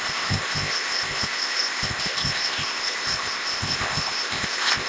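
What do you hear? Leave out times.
A cricket chirping in a fast, even run of short high pulses, faint.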